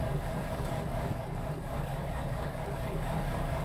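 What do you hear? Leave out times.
1938 Chrysler's engine being cranked over steadily by the starter without firing. The mechanical fuel pump is still working to lift fuel back up to the carburettor after the car sat for weeks.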